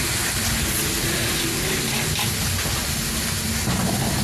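Chicken pieces sautéing in a wok over a gas burner: a steady sizzling hiss, with a few faint clicks.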